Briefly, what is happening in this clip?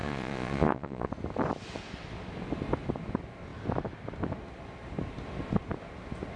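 Metro station escalator running during a ride down it.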